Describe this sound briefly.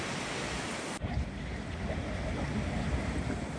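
Floodwater rushing over a dam spillway in a steady roar of whitewater, the lake running about two feet over the spillway crest.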